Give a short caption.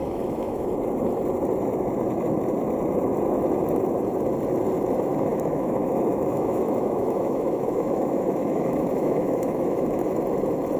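Land Yacht cruiser longboard rolling on rough asphalt: a steady wheel rumble that grows a little louder as the board gathers speed, with a few sharp clicks.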